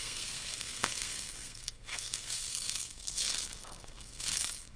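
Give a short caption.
Small plastic zip bag of round diamond-painting drills crinkling and clicking as it is handled.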